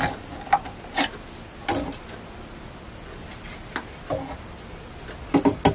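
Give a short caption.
Steel combination square and pencil being handled on a spalted beech blank while marking out: scattered light clicks and knocks as the square is shifted and set against the wood, with soft rubbing of pencil on wood.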